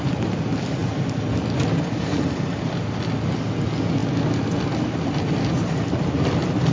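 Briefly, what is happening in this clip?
Steady low road rumble inside a pickup truck's cab at highway speed: engine and tyres running on the interstate.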